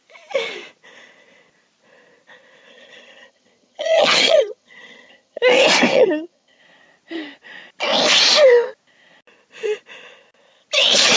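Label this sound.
sneeze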